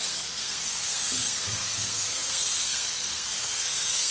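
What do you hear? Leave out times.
Horizontal flow-wrap packing machine running.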